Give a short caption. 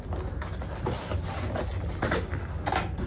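Cardboard packaging being handled and pulled: scraping, rubbing and small taps as a tight-fitting box is worked out of its outer packaging.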